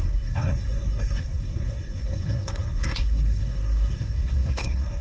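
Newborn puppies suckling at their mother's teats: scattered wet sucking clicks, with one short falling squeak from a puppy about half a second in, over a low steady rumble.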